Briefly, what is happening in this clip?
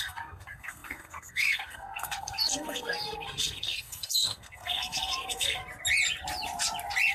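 Small caged finches calling: a dozen or more sharp, high chirps spread through, over a softer warbling.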